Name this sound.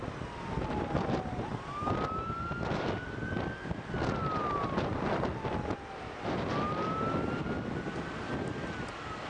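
siren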